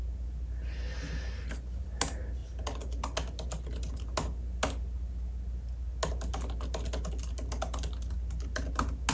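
Typing on a MacBook Air's built-in keyboard: quick runs of key clicks as a name and password are entered, over a steady low hum.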